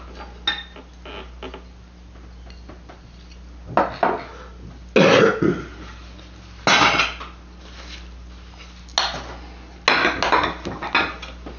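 Dishes and other tableware clinking and clattering as they are handled and set down, with several sharp knocks and clatters in the second half.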